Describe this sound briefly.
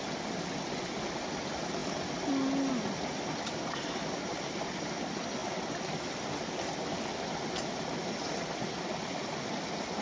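Stream water flowing steadily.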